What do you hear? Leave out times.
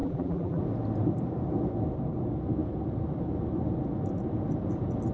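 Car cabin road noise at highway speed.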